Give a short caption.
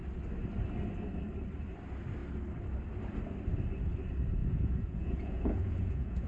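Fishing boat's engine running steadily with a low, even hum, and a few faint clicks.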